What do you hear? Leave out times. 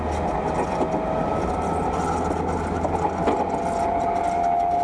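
Onboard running sound of a refurbished E217 series electric train, heard inside a motor car.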